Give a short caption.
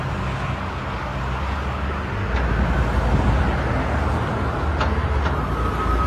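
Caterpillar 950K wheel loader's diesel engine running and swelling louder under throttle as it works.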